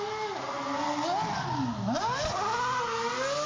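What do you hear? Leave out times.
Ferrari Formula 1 car's engine revving hard while it spins donuts, its pitch sweeping up and down over and over.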